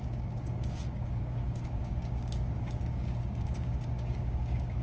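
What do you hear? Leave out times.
Steady low rumble of a Shinkansen bullet train running, heard inside the passenger cabin.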